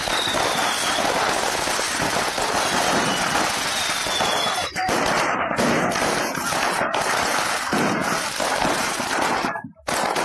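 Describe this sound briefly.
Stock of a burning fireworks stall going off: firecrackers and aerial shells exploding in a dense, near-continuous crackle of bangs. The sound drops out suddenly for a moment a few times.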